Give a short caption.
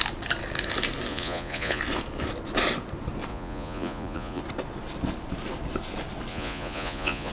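A person biting into a fresh lettuce wrap and chewing it with the mouth close to the microphone.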